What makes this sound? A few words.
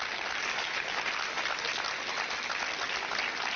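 applause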